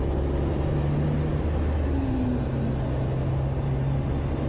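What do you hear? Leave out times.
Semi-truck's diesel engine running under load while pulling a loaded trailer, its pitch stepping up and down several times through gear changes. A faint high whine rises and falls over it.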